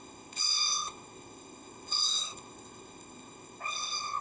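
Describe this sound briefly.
Cats meowing, a run of varied calls, some gliding up or down in pitch.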